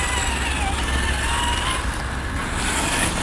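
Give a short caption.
Electric motor and gear drive of a Traxxas TRX-4 Ford Bronco RC crawler whining, its pitch rising and falling with the throttle as it crawls over sand.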